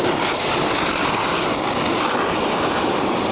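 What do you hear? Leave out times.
A heap of straw burning: a steady rushing noise with crackles and pops.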